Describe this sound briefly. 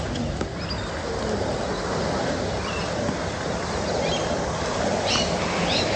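Steady low outdoor background noise.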